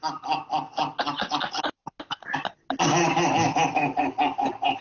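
Women laughing over a video call: a run of short rhythmic laughs, then after a brief pause a longer, wavering burst of laughter.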